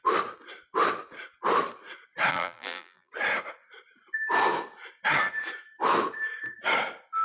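A man breathing hard and fast after a sprint interval, about one breath every three-quarters of a second. A faint steady high tone sounds under the breaths in the second half.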